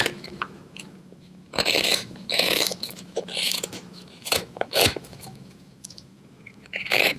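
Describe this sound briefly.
Carving knife slicing shavings off a wooden spoon blank in short pull cuts towards the thumb, each stroke a brief dry crunching scrape.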